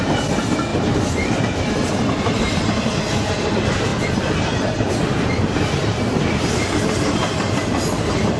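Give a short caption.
Double-stack intermodal freight cars rolling past: steady clatter and rumble of steel wheels on the rails, with scattered short high squeaks from the wheels.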